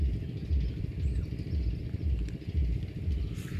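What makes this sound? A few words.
engine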